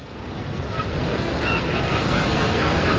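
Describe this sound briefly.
Intro of a Brazilian funk automotivo remix.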